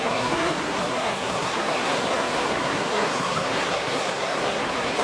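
Steady din of a busy exhibition hall: many people talking at once, mixed with model trains running on the layouts.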